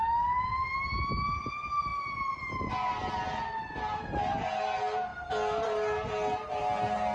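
Fire truck siren winding up to a peak about one and a half seconds in, then slowly winding down. From about two and a half seconds in, several horn blasts sound over it, the last one long.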